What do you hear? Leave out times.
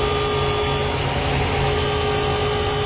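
Chevalier SMART series grinder convex-grinding a brake component under flood coolant, running with a steady hiss and hum.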